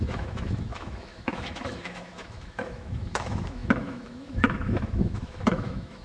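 A basketball bouncing on an outdoor asphalt court with players' running footsteps, heard as irregular sharp knocks, plus a few brief shouts from the players.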